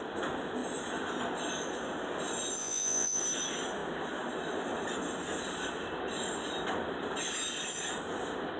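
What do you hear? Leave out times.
Empty autorack freight cars of a CSX train rolling past close by: steady rumble and rattle of steel wheels on rail.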